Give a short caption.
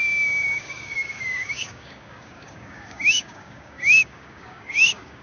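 A person whistling.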